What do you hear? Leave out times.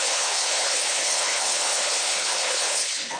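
MIG welder arc crackling in one long steady run on car body sheet metal, welding in a package tray extension.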